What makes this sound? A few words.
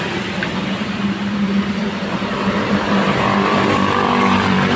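vehicle engine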